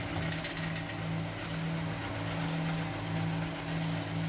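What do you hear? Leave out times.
New Holland VL660 grape harvester working a vine row: its engine runs steadily under a regular low throb.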